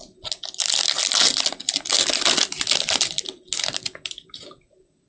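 Foil wrapper of a Panini Prizm football card pack being torn open and crinkled as the cards are pulled out. A dense crackle starts about half a second in, lasts about three seconds, then tapers off.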